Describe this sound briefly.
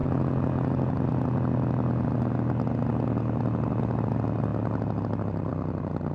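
2018 KTM 790 Duke's parallel-twin engine under way through its stock exhaust, the revs climbing and easing off several times with the throttle and gear changes.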